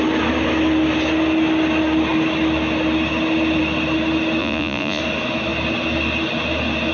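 Heavy diesel trucks labouring up a steep grade: a steady engine drone with a low hum that is strongest at first and fades over the first half as the nearest truck pulls away.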